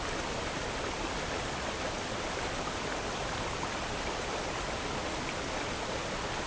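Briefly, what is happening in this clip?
Steady, even rushing noise, unchanging throughout, with no separate sounds standing out.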